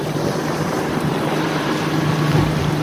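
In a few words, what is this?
motorboat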